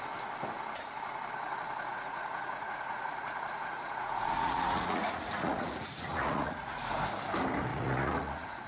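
Dump truck's diesel engine running while its raised bed tips a load of dirt out of the tailgate. The engine gets louder and deeper about halfway through.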